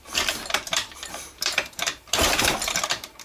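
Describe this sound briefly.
Small scooter engine on repeated start attempts, sputtering in short irregular bursts.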